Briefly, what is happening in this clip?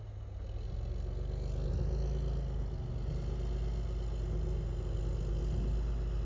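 John Deere tractor's diesel engine running steadily under load while pulling a five-furrow reversible plough through the soil.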